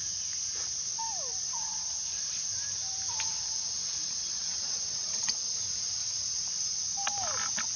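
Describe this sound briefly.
Steady, high-pitched drone of insects, with several short animal calls sliding down in pitch scattered through it, and a few sharp clicks.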